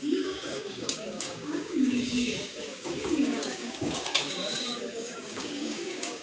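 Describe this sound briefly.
Indistinct voices talking throughout, with a few short clicks and handling knocks.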